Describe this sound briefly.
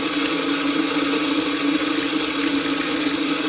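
Electric portable dry mill grinder running steadily, its steel plates grinding rice into flour: a continuous mechanical whir with a steady high whine over it.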